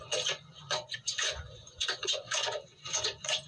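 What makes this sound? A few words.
water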